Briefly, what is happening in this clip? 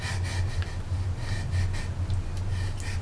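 Chinese cleaver sawing back and forth through a pig kidney held flat on a wooden chopping board, slicing it open to cut away the white inner core.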